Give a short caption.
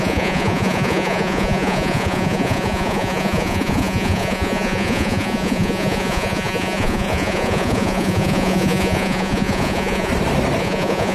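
LHB passenger coaches passing at high speed, making a steady loud rush of wheels on rail and air.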